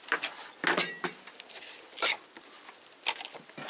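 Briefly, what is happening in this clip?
Hard objects clattering, clinking and knocking as they are shoved about and knocked to the floor.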